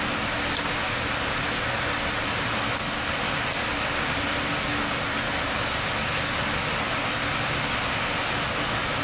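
Steady hiss with a few short, light clicks and taps as plastic-sleeved trading cards are handled and laid on a stack. The sharpest click comes about two and a half seconds in.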